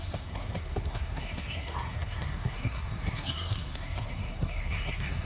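A horse walking on a sandy arena, its hooves giving faint, evenly spaced soft footfalls over a steady low rumble.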